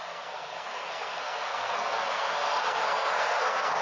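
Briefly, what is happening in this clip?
Small sea waves washing up onto a sandy beach and running back.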